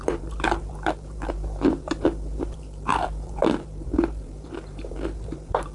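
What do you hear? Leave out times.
Close crunching and chewing of Bogorodsky chalk coated in a clay paste.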